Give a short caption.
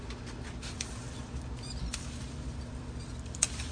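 Light rustling with scattered small snaps and clicks as leafy gourd vines are handled.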